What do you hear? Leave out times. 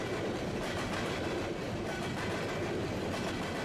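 Freight train cars rolling steadily past, their steel wheels making a continuous clickety-clack on the rails.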